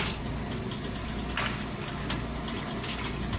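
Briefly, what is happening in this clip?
A few short, sharp clicks of a metal utensil against a stainless steel pot as the pot of greens is worked, the first the loudest, over a low steady hum.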